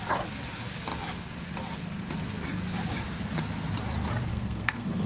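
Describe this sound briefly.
Chopped onions and tomatoes sizzling in oil in a steel kadai over a wood fire, with a metal ladle scraping and clinking against the pan as they are stirred.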